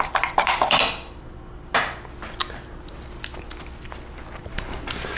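A metal spoon clinking and scraping against a clear glass cup while stirring a thick powdered-sugar and whiskey glaze. The clinks are busiest in the first second, come again about two seconds in, and then turn to fainter scraping.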